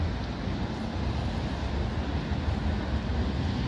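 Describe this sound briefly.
Steady low outdoor rumble of city ambience during a snowfall, an even noise with no distinct events.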